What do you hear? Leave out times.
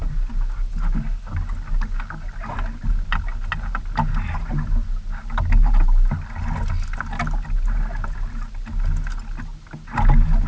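Small wooden outrigger canoe at sea: a steady low rumble of water and wind against the hull, with scattered knocks and clicks as the fisherman handles his line and jig on the boat.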